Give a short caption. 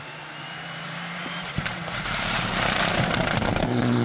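Rally cars at full speed on a special stage. A car comes up the lane and brakes, with a burst of sharp pops and crackles on the overrun.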